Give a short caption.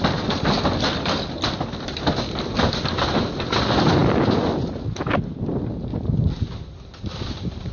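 Car tyres rolling slowly over the loose wooden deck planks of a suspension bridge: a low rumble with many irregular knocks and clacks as the boards shift under the wheels.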